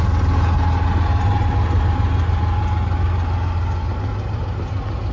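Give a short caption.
Honda Acty kei truck's small three-cylinder engine idling steadily.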